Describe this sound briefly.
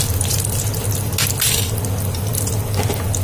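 A metal spoon clinks and scrapes as it stirs hot oil with chilli flakes, ginger and mustard seeds in a stainless steel multi-cooker pot, and the oil sizzles.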